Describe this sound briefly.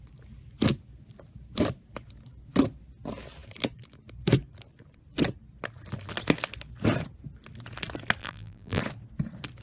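Slime being worked by hand, giving sharp crackling and popping clicks.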